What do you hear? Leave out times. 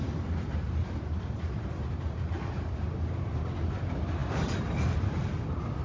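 Loaded railroad tank cars of a freight train rolling past: a steady rumble of steel wheels on rail.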